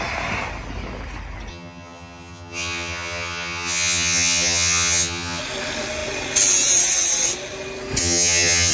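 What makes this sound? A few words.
machinery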